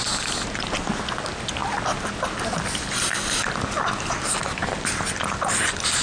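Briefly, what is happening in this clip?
Chihuahuas licking ice cream from a cone: a steady run of small, irregular smacking clicks.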